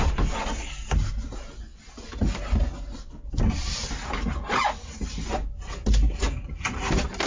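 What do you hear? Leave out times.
Large cardboard shipping boxes being handled and slid apart: irregular rubbing and scraping of cardboard on cardboard.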